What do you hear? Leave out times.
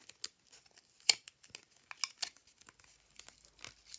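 Thin clear plastic blister tray crinkling and crackling as soft modeling-clay blocks are pushed and pulled out of its cells.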